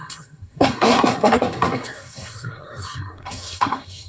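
Wooden spatula scraping and stirring semolina as it roasts in ghee in a metal kadhai. There is a quick run of rasping strokes about a second in and two more strokes near the end.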